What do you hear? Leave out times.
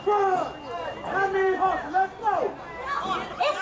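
Overlapping, unintelligible children's chatter and calls at a youth football game.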